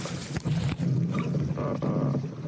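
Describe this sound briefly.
Water rushing and splashing along the hull of a small sailing dinghy moving through choppy water, in uneven surges, with wind buffeting the microphone.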